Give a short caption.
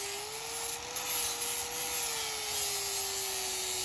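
Handheld electric power tool working on metal.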